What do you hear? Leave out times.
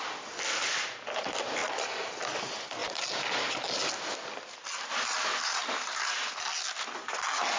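Stiff, coated aircraft fabric being torn and peeled off a biplane wing's ribs: continuous crackling and crinkling with frequent sharp rips.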